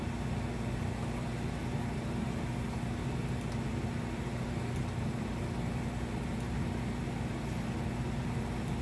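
A steady low hum with a constant noisy rumble underneath and a few faint clicks.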